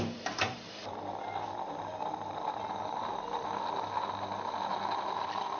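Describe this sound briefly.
Food sizzling in a frying pan with about five sharp knocks of utensils against the pan.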